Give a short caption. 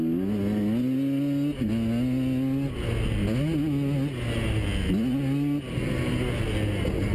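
Yamaha Blaster quad's single-cylinder two-stroke engine revving under load: its pitch climbs, drops back, and climbs again over and over as the rider accelerates, shifts and backs off.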